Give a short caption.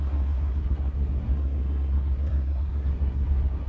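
Steady low rumble of street traffic, with a faint haze of city noise over it.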